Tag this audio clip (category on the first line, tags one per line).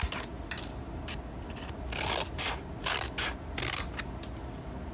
Sound effects > Human sounds and actions
continue
cut
paper